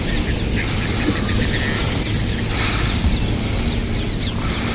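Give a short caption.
Wetland birds calling over low steady background noise.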